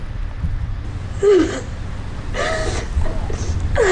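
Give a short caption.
A woman sobbing.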